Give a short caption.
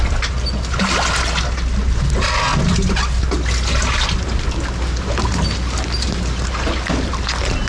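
Harbour water lapping and trickling against moored boat hulls and the concrete quay, in small irregular splashes.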